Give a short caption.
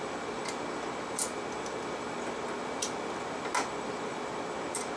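Scattered light clicks and ticks, irregular and about ten in all, of small screws and metal parts being handled and fitted by hand into a Panavise vise head.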